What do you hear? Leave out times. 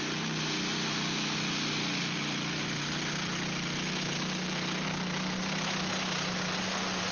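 Light Modified pulling tractors' engines running flat out under load during two pulls, edited back to back.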